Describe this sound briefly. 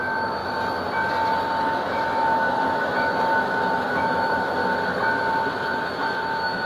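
GM GT-22CW diesel locomotive hauling a passenger train as it pulls away.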